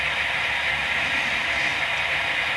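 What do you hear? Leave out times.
Low, steady background hiss.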